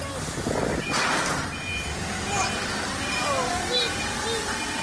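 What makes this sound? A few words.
train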